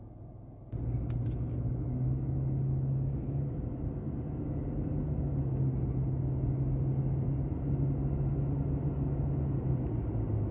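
Car engine hum and road noise from a moving car, heard from inside. It comes in suddenly about half a second in after a much quieter start, then holds steady.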